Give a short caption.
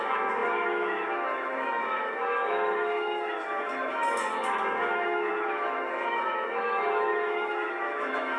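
A ring of church bells rung in changes: a continuous run of bell strikes in repeating rows that step down in pitch from treble to tenor.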